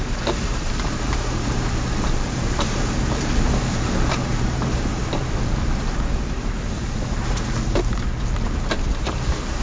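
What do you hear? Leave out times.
A 4x4's engine running at low revs as it crawls over a rocky dirt track, heard from inside the cabin, with frequent knocks and rattles from the body and suspension over the bumps.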